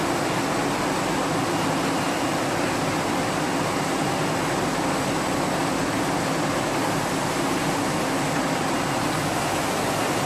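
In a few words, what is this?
factory machinery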